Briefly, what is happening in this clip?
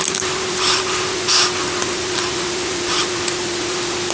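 Hook knife carving out the bowl of a wooden spoon.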